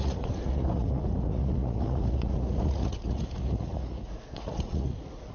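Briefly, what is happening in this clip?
Wind buffeting the microphone and a steady rumble of knobby tyres over dry dirt as a Kona Operator downhill mountain bike descends at race speed, with many scattered sharp clicks and rattles from the bike over rough ground.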